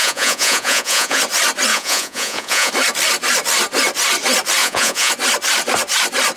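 Hand saw cutting through wood in quick back-and-forth strokes, about five a second, with a brief pause about two seconds in.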